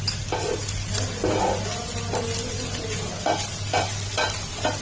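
Spatula stirring and tossing poha pulao (flattened rice with peanuts and omelette pieces) in a non-stick frying pan, with irregular scrapes and taps against the pan every second or so over a low steady hum.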